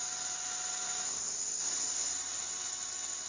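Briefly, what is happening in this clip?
Dijet QM MAX G2 high-feed face mill with seven double-sided inserts, milling SUS316L stainless steel on a vertical machining centre: a steady hiss with a buzzing hum and several held tones.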